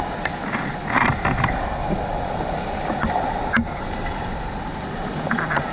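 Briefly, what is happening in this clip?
Underwater sound as picked up by a diver's camera: a steady muffled hiss and rumble.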